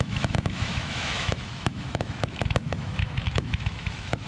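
Aerial fireworks display: many sharp bangs and pops in quick, irregular succession over a steady low rumble, with a crackling hiss about a second in.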